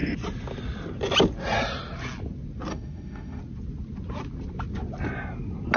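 Rustling, rasping handling noises and scattered knocks as a white plastic bucket and fishing gear are handled near the microphone, with one sharp knock near the end.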